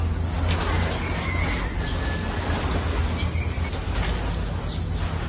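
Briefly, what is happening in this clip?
Steady background ambience: a low hum and a constant high hiss, with a few faint short chirps and light clicks scattered through it.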